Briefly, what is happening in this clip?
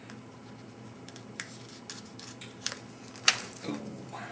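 Light handling sounds of a knife and a small food pouch: a few scattered clicks and taps.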